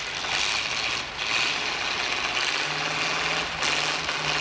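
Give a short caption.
Steam donkey engine hauling a log up on its rigging.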